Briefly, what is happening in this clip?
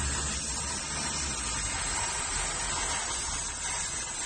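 20 kW fiber laser cutting head cutting 22 mm plate with oxygen assist gas: a loud, steady hiss of the gas jet through the cut.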